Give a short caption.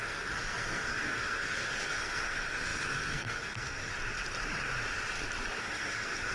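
Whitewater rapids of the Lehigh River at 1700 cfs, rushing steadily around the kayak the recording is made from.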